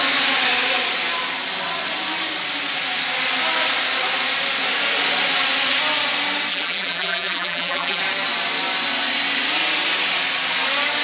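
Quadcopter's electric motors and propellers whirring steadily as it hovers and flies low, the pitch wavering up and down as the throttle is worked.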